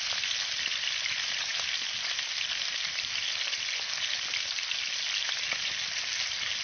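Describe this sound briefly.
Pork chops sizzling as they sear in hot oil in a metal pan: a steady, dense hissing crackle.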